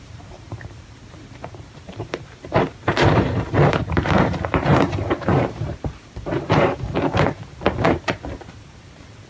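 A cat pawing and rubbing against a padded stool cushion: an irregular run of scratchy scuffs and soft knocks that starts a few seconds in and stops shortly before the end.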